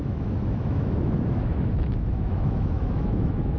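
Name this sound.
wind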